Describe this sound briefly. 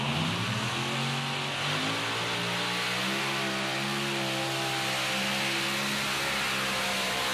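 Pulling tractor's engine running at full power as it drags a weight-transfer sled down the track.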